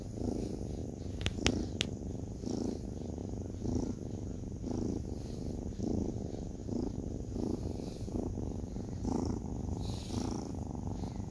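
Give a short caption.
Sphynx cat purring steadily.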